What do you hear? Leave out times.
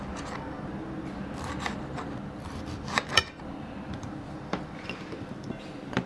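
Knife slicing a lemon into wedges on a ceramic plate, the blade knocking on the plate in a handful of sharp clicks.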